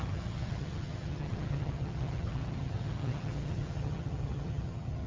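Ocean waves breaking on a black lava-rock shore: a steady rushing surf noise, heavy in the low end, swelling slightly after about a second.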